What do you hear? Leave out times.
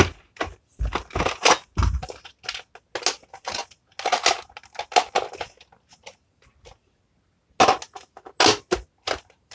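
Handling noise from a toy Nerf blaster being picked up and moved about: irregular bursts of rustling, knocks and plastic clicks with short pauses between them, and a couple of sharper knocks.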